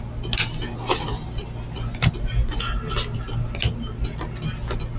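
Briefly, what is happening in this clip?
A stack of glossy football trading cards being flipped through by hand: light clicks and ticks as card edges snap past one another.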